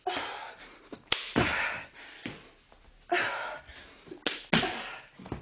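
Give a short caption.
Hands and feet thudding on a hardwood floor during push-ups and quick side-to-side steps and jumps.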